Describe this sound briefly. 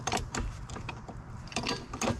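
Irregular metallic clicks and clinks, many in quick runs, from hand tools working at a Cat 247 skid steer's track undercarriage as the track is being tightened.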